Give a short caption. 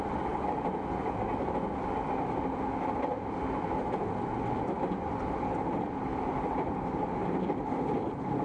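Running noise aboard a motor car of a refurbished JR East E217-series electric commuter train at steady speed: a constant rumble of wheels on rail with a steady whine from the traction motors and gearing.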